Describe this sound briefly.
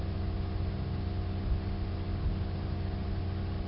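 Steady machine-like hum: a low drone with several steady tones above it over an even hiss, unchanging throughout.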